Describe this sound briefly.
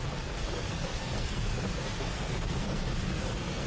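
Steady rain with thunder rumbling low several times, swelling and fading.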